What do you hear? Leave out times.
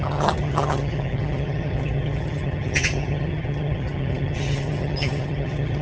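A motor vehicle's engine running with a steady low hum, with a few short clicks and knocks.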